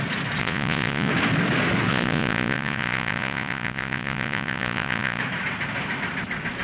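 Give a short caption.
Steam locomotive running fast along the track: a steady, dense running noise of the engine and wheels on the rails.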